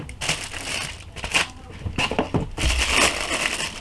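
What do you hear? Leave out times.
Packing foam rubbing and a thin plastic bag crinkling as a computer disc drive is unpacked.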